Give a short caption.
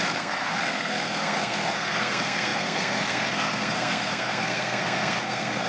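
Bandit tow-behind brush chipper running loud and steady as branches are fed in and chewed into wood chips.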